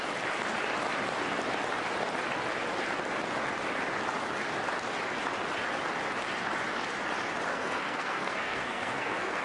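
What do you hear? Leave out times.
Church congregation applauding.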